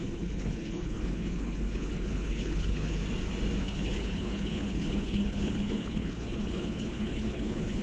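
Bus engine running and road noise heard from inside the cabin while driving: a steady low rumble with no breaks.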